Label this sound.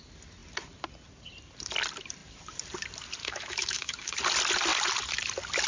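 fish splashing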